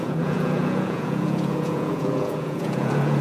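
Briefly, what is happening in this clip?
A Porsche's engine heard from inside the car during a hard autocross run, revving up and falling back again and again through the gears and corners.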